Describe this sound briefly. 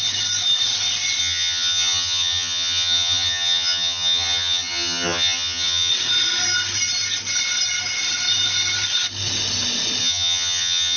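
Band saw running, its blade cutting thin aluminum sheet, with a steady motor hum and a high whine.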